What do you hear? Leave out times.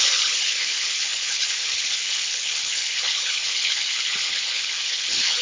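Chicken pieces sizzling in hot mustard oil in a kadai.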